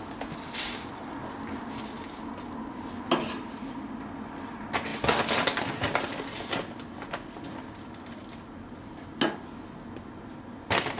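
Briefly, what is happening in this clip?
Metal measuring spoon scraping and clinking in a plastic measuring cup as white granules are spooned in and stirred into a little liquid. It comes in several bouts of gritty scraping with quieter pauses between.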